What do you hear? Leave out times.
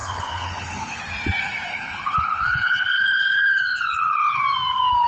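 Fire brush truck's siren, loud: two slow wails rising and falling in pitch.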